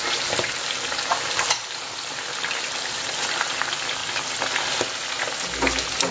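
Chicken wings deep-frying in hot oil, a steady sizzle, with light clicks of metal tongs against the pan and wire mesh strainer as the pieces are lifted out. A dull knock about five and a half seconds in.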